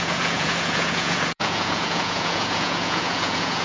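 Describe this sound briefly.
Water gushing hard from a pipe outlet into a ditch, a loud steady rush over a steady low hum.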